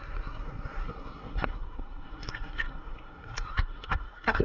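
Seawater sloshing and slapping against a camera held at the sea surface: a constant wash with irregular sharp splashes, the loudest just before the end.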